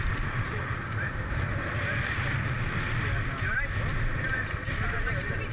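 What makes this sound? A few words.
splash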